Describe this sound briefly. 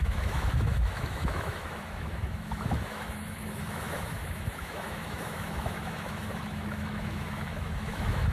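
Small waves washing onto a sandy beach, with wind gusting on the microphone.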